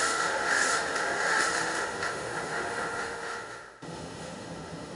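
A pump running steadily to pull a vacuum on a car's R134a air-conditioning system, with a steady whine over a low hum. It fades from about three seconds in, then drops suddenly to a quieter steady run at about four seconds. It is failing to pull a vacuum through that hookup.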